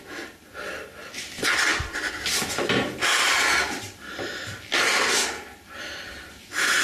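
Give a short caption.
A man breathing hard.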